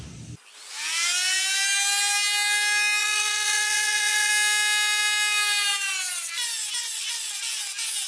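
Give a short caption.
A small electric power tool whining at a steady high pitch.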